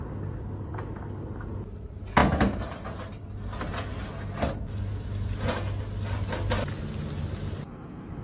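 Kitchen clatter of a metal roasting tray being handled at an oven: one sharp clank about two seconds in, then a few lighter knocks, over a steady low hum.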